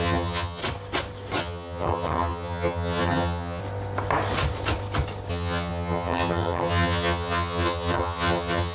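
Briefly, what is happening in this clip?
Kitchen knife chopping on a wooden cutting board, most likely a piece of ginger being cut. It is a run of irregular sharp strokes, a few of them louder, over a steady low hum.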